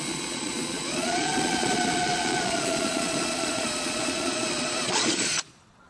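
DeWalt cordless drill running while drilling a hole in a throttle-cable part. The motor whine steps up in speed about a second in, sags slowly as the bit cuts, and stops abruptly about five and a half seconds in.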